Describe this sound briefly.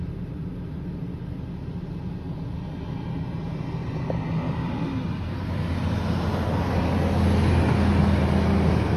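Heavy vehicles, among them an armored SWAT truck, driving past on a highway.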